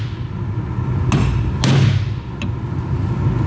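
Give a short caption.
Hammer blows on a steel punch, driving a tight bearing race into a John Deere 6400 front planetary hub.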